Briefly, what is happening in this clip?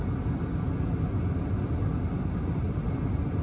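Steady low drone of an airliner cabin in cruise, an Airbus A330-200's airflow and engine noise. It is even throughout.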